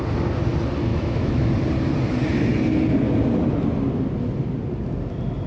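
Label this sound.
ambient noise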